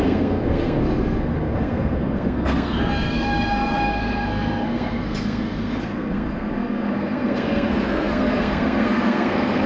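Moscow metro train heard from inside the car: a steady low running rumble as it moves slowly through a station, with a held high squeal for about two seconds about a third of the way in and a few sharp clicks.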